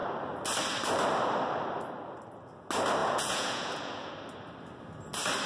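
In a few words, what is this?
rifle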